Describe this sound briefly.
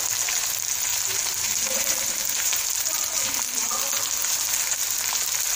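Metal spatula stirring and scraping a spiced bitter-gourd, potato and fish fry in a wok.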